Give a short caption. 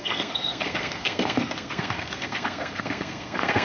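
Hoofbeats of a horse running loose on the sand floor of a round pen, an uneven series of dull thuds.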